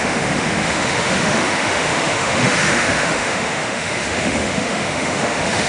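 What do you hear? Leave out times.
Small sea waves breaking and washing up on a sandy beach, with wind on the microphone.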